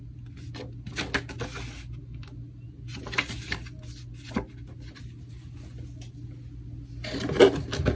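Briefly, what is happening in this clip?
Hands handling a cardboard product box and its paper insert.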